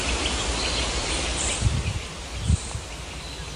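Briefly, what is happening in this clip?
Outdoor ambience: small birds chirping over a steady rushing hiss.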